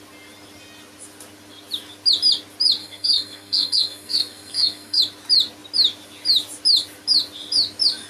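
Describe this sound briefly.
Baby chicks peeping.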